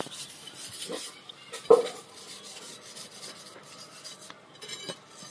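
A steel leaf-spring leaf being rubbed down by hand with an abrasive block, giving a light, irregular scraping with small ticks, and one louder short knock about one and a half seconds in.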